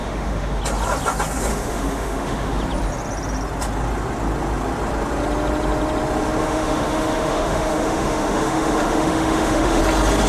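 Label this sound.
engine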